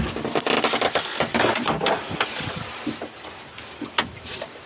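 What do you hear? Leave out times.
Handling noise from hands and pliers working at a sea turtle's nostril.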